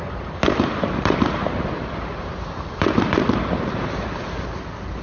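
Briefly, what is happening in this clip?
Aerial fireworks shells bursting overhead.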